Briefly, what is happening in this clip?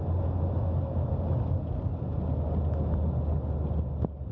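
Steady low drone of engine and road noise inside a 1998 Fiat Uno driving on the highway.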